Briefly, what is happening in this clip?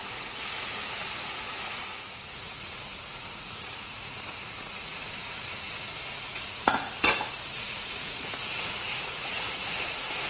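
Green asparagus sizzling in olive oil and a little white chicken stock in a nonstick frying pan, a steady hiss.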